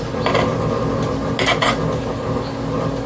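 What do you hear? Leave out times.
Wooden spatula spreading a soft onion mixture onto crescent dough on a plate.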